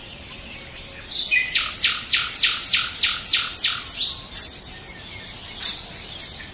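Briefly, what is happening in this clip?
Nightingale singing: separate phrases of varied whistles and chirps, broken by runs of fast repeated notes.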